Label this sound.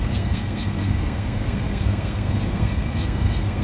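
paintbrush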